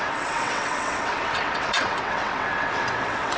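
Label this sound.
metal parts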